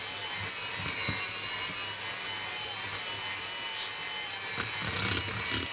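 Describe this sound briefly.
Electric hand mixer running steadily, its wire beaters whisking a thick butter, sugar and egg-yolk batter in a bowl, with a few soft knocks along the way.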